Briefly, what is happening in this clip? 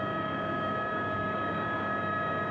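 Cabin noise of an Aérospatiale AS350B Squirrel helicopter in flight.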